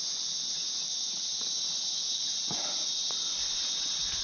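Steady high-pitched insect chorus, with a faint click about two and a half seconds in.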